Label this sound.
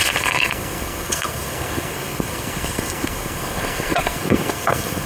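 cookware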